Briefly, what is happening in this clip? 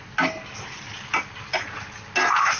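A spoon stirring chicken, potatoes and carrots in a cooking pot, with irregular knocks and scrapes against the pot over a faint sizzle.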